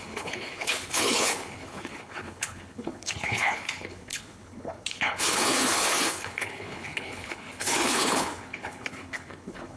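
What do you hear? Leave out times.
A man slurping instant noodles in big mouthfuls.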